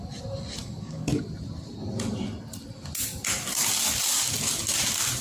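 Cellophane wrap on an eyeshadow palette being cut open with a utility knife: a few sharp clicks and scrapes, then from about three seconds in, a loud steady crinkling and tearing as the plastic is peeled off.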